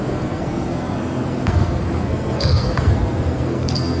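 A basketball bouncing on a hardwood gym floor, about five uneven thuds in the second half, with a couple of short sneaker squeaks, over a steady low hum in the hall.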